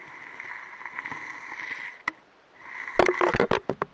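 Sounds picked up by a submerged camera probe through its housing: a faint steady whine at two pitches, then a quick cluster of loud knocks and rattles about three seconds in.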